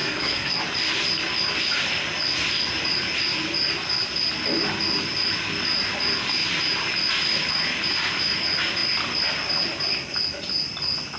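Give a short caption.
An insect chirps steadily in rapid, even pulses, like a cricket. Over it, a cat eats from a glass bowl.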